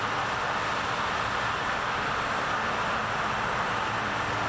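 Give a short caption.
New Holland CR10.90 combine harvester on crawler tracks running steadily while cutting and threshing grain: a dense, unbroken machine noise.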